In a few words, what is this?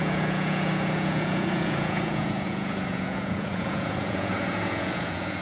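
ATV engine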